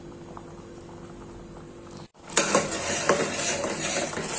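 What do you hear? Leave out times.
A steel spoon stirring thick, simmering curry gravy in a stainless-steel pan.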